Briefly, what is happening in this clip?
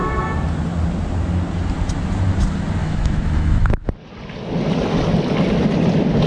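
Roadside traffic noise under heavy wind on the microphone.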